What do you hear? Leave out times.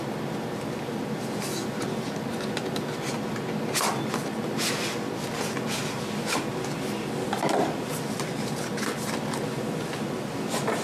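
Cardboard retail packaging handled by hand: a printed sleeve slid off a black inner box.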